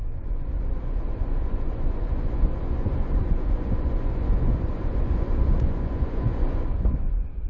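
Car driving along a road: steady road rumble and tyre noise with a faint steady hum.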